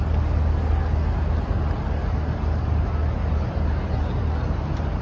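Boat engine running with a steady low drone under an even rush of noise.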